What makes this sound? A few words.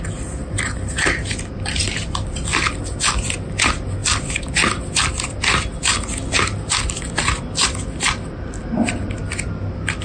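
plastic container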